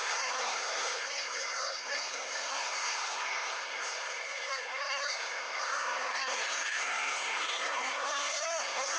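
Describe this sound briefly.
Several radio-controlled off-road buggies racing together.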